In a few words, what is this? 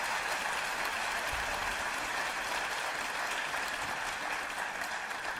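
applause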